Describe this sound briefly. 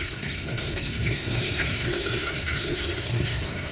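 Sliced onions and whole spices sizzling steadily in hot oil in a pressure-cooker pot.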